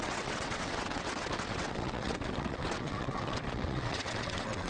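Wind rushing over the microphone with the wooden roller coaster train running fast along its track, a loud steady roar with rattling.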